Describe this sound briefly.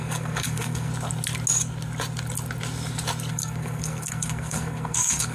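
Eating sounds: chewing, with chopsticks clicking against a bowl in scattered sharp ticks.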